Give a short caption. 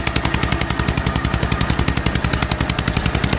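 Allgaier A22's single-cylinder diesel engine working under load as it pulls a two-furrow plough, its exhaust a rapid, even string of beats.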